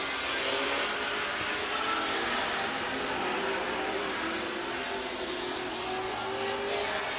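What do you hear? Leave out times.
Late model stock car engines racing on an asphalt oval, their pitch rising and falling with the laps.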